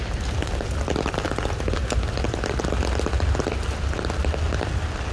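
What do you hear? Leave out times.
Steady heavy rain falling on wet stone paving, an even hiss with many sharp drop ticks close by.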